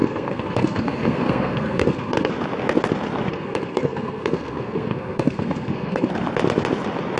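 Fireworks display: a rapid, irregular string of sharp bangs from aerial shells bursting, about two or three a second, some coming in quick pairs.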